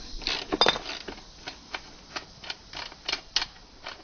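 A hand ratchet with a 34 mm socket clicks as the loosened rear axle nut is turned off. The clicks come at about three a second and are louder in the first second.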